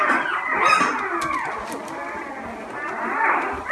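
A litter of newborn puppies squeaking and whimpering, several at once, in thin, overlapping cries that rise and fall.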